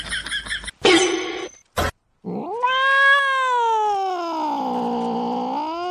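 A cat's long, drawn-out yowl starts about two seconds in. Its pitch sinks slowly, then dips and rises twice near the end. It is a caterwaul from one of two domestic cats squared off face to face, a threat call in a standoff. Before it come a few short squeaky sounds and a sharp click.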